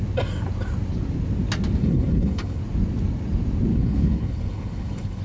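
Low, rumbling thunderstorm noise that swells twice, about two seconds in and again around four seconds, with a few faint clicks.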